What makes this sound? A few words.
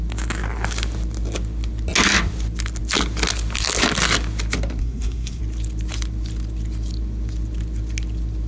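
piping bag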